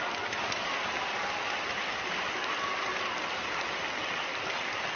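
Audience and performers applauding: steady, dense clapping with no break.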